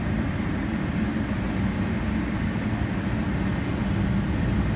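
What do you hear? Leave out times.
Inside the cabin of a Boeing 777-300ER taxiing: a steady low rumble of its GE90-115B engines and the rolling airframe.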